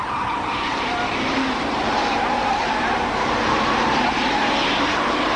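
Engines of a pack of Hot Stox oval-racing cars running together round the track, a steady, even din with no single sharp event.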